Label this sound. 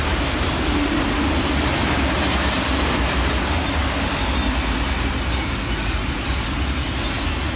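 freight train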